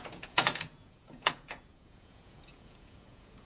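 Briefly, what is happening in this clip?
Sharp metallic clicks and clatters from the mechanism of a 1937 coin-operated fox hunt arcade cabinet as the knob on its side is worked.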